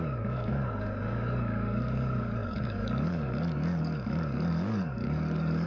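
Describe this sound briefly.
KTM 500 XCF-W dirt bike's single-cylinder four-stroke engine worked on and off the throttle at low speed.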